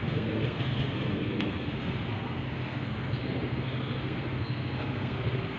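A vehicle engine running with a steady low hum, over street traffic noise.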